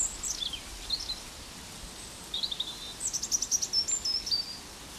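Birds singing: a series of high whistled calls and chirps, some sliding down in pitch, with a quick run of rapid notes about three seconds in, over a faint steady hiss.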